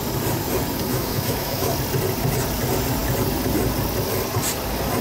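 Zebra Sarasa gel pen writing on paper: faint, irregular scratching of short pen strokes as kanji are written by hand.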